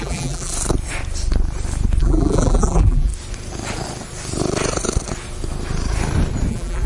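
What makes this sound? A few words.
cat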